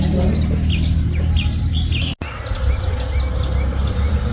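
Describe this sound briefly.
Rural yard ambience: chickens clucking and small birds chirping, over a low steady hum.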